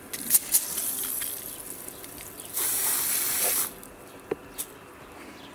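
Garden hose spray nozzle being worked and shut off: a couple of clicks, a hiss of spraying water, then a loud spray for about a second that cuts off suddenly about three and a half seconds in, followed by two faint clicks.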